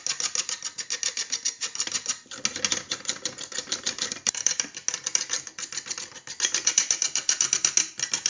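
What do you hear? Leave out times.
Small metal parts being handled and worked by hand: rapid, irregular scraping, tapping and clinking.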